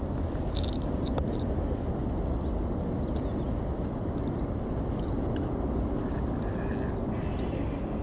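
Steady low rumbling noise, with a few faint clicks as a hook is worked out of a small pike in a landing net.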